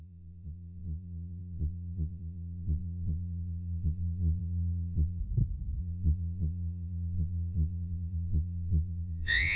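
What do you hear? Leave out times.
Steam-boiler machinery fading in.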